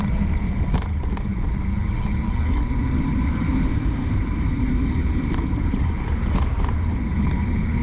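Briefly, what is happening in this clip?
Steady rumble of riding a mountain bike along a concrete sidewalk, heard from a handlebar-mounted camera: wind buffeting the microphone and tyre noise, with cars passing on the road alongside and scattered small clicks.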